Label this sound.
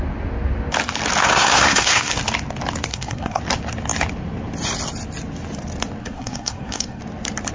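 plastic wrapper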